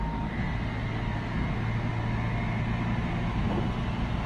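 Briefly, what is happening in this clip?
Meitetsu 3100 series electric train running at speed, heard from aboard the car: a steady rumble of wheels on rail with the whine of its Toshiba IGBT VVVF traction motors.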